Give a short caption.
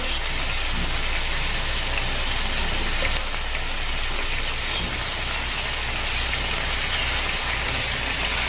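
Marinated boneless chicken pieces sizzling steadily in hot oil in a nonstick frying pan, with scattered small crackles of spattering oil.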